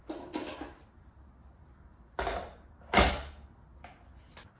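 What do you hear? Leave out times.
Kitchen counter handling: a few short knocks and clatters as cups, lids and a bowl are set down on a stone countertop.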